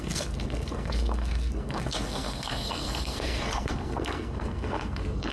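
Close-up eating sounds from two people eating with their hands: chewing and wet mouth smacks, with fingers mixing food on steel plates, a scatter of small irregular clicks over a low steady hum.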